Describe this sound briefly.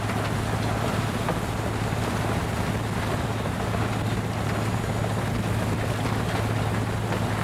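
Railway rotary snow blower working through deep snow: a steady low engine hum under a continuous rush of snow being cut and thrown.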